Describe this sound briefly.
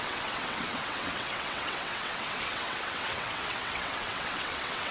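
Steady heavy rain falling, with a few single drops ticking.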